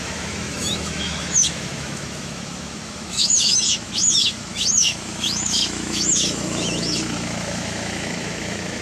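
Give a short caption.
Birds chirping: a few scattered single chirps.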